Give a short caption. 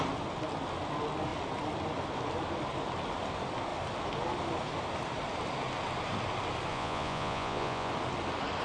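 Heavy rain pouring down onto a flooded street: a steady hiss of rain striking standing water and pavement.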